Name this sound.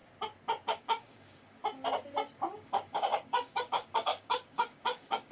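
chicken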